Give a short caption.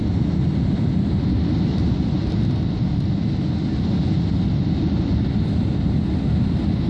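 Steady low roar of a jet airliner heard inside the cabin from a seat over the wing during the landing approach, with the flaps extended: engine and airflow noise.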